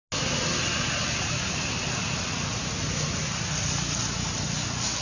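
Steady rushing background noise, after a brief cut to silence at the very start.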